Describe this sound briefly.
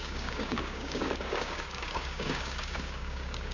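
Compact tractor engine running steadily while dead wood and brush crack and splinter under the tractor's pull.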